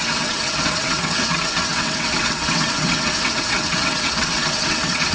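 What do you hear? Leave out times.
Air-mix lottery ball machine running: its blower rushes steadily as the numbered plastic balls are blown around and clatter inside the clear globe.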